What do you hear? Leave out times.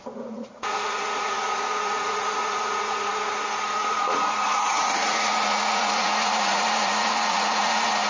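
Electric heat gun blowing hot air, with a steady whine over a rush of air, shrinking heat-shrink tubing onto a crimped copper battery-cable lug.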